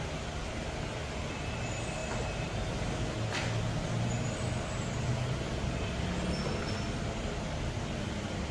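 Steady low background rumble of a workshop, with one sharp click about three and a half seconds in.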